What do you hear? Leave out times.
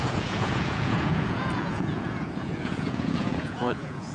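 An aerial firework shell bursting.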